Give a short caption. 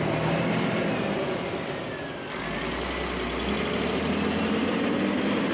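LNER A3 Pacific 60103 Flying Scotsman, a three-cylinder steam locomotive, working hard as it approaches with its train.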